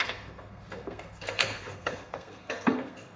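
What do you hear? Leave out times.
Metal tools and parts being handled, clinking and clanking in irregular clicks and knocks.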